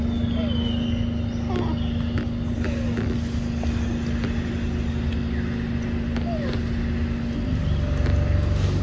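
A steady low motor hum with a constant drone, whose rumble shifts and grows louder about seven and a half seconds in, with a few short faint chirps over it.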